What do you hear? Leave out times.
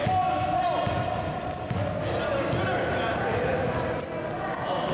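Basketball game sounds in a large gym: the ball bouncing on the hardwood court among indistinct voices, with the echo of the hall.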